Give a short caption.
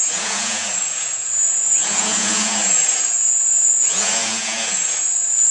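Home-built quadcopter's KDA 20-22L brushless motors spinning 10x6 propellers.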